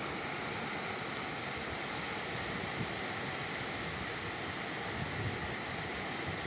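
A steady, even rushing noise with no breaks or separate events.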